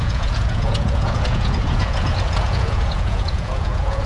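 A 1961 Massey Ferguson 35's Perkins A3.152 three-cylinder diesel idling steadily, with an even, rapid beat.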